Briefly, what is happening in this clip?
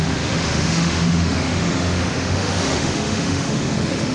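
Steady road traffic noise, a low rumble of engines with wind noise on the microphone.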